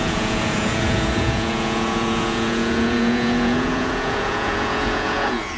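TEANDE 1400 W electric pressure washer running, its pump motor humming under a loud steady hiss of the water jet spraying onto vinyl siding. Near the end the spray stops and the motor hum drops in pitch as it winds down.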